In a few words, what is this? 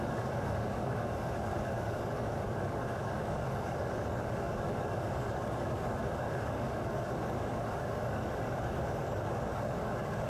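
jet aircraft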